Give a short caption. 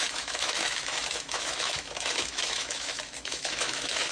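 A single sharp knock.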